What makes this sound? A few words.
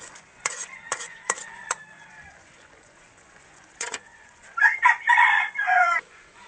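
rooster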